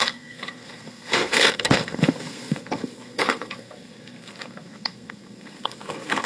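A small gift box and a plastic-and-foil package being handled, rustling and crinkling in several short spells. About one and a half seconds in there is one sharp knock, the loudest sound, and a smaller click follows a little later.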